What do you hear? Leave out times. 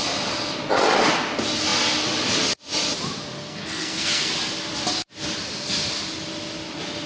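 Tire inner-tube splicing machine running on a factory floor: a steady machine hum with hissing air from the pneumatic clamps.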